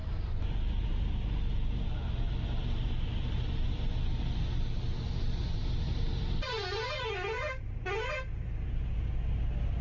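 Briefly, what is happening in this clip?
Steady drone of a moving bus's engine and tyres on the road, heard from inside at the front.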